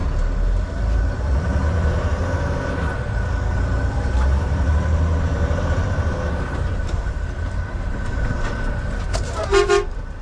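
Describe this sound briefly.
Semi truck's diesel engine running steadily with road noise while driving, a low rumble that rises and falls in pitch.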